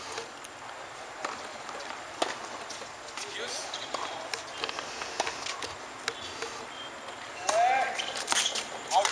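Light, sharp knocks of a tennis ball, spaced about a second apart, on a tennis court. Faint voices of players come in near the end.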